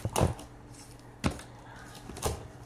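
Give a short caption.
A cardboard parcel being opened with a knife.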